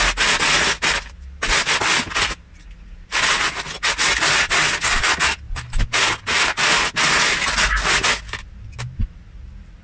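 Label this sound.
Lego bricks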